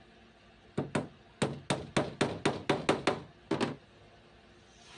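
Hammer blows on wood: two strikes, a quick run of about eight at roughly four a second, then two more. A short swell of hiss near the end.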